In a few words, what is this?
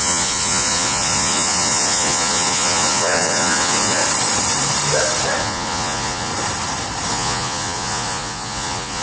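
firework fountain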